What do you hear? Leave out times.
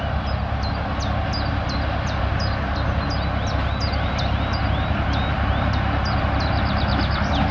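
Small narrow-gauge diesel locomotive hauling a long train of peat wagons, its engine running steadily and growing louder as it approaches.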